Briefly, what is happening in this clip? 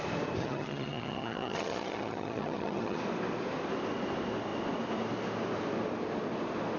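R160 subway train pulling out of the station and running past on the platform track, a loud steady rumble of wheels on rail.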